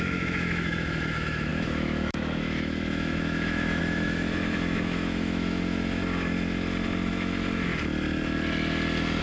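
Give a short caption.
Small dirt bike's engine running while being ridden, its pitch stepping up and down several times with throttle and gear changes.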